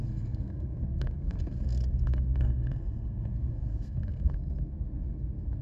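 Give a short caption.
Road noise inside a moving car's cabin.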